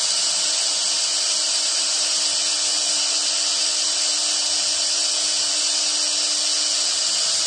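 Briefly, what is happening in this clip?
Cordless drill running steadily as it bores a sap tap hole into a birch trunk.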